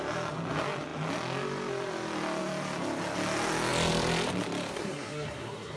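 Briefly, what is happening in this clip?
Nissan GT-R race car accelerating hard past at full throttle, its engine note rising and falling.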